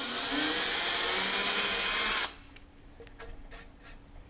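Cordless drill with a 1/4-inch bit boring a pilot hole through 5/8-inch drywall, its motor whine rising slightly for about three seconds before it stops abruptly. Faint light ticks and rubbing follow.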